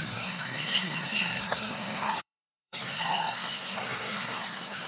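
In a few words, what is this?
insects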